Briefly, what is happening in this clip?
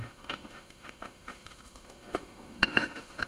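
Close-up eating sounds: biting into a fried egg and chewing jajangmyeon noodles, with many small wet clicks and smacks.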